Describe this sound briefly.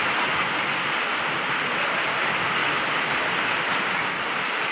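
Heavy rain mixed with hail pouring down, a steady, dense hiss.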